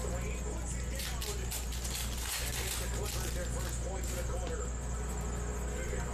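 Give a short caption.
Foil trading-card packs being torn open and handled.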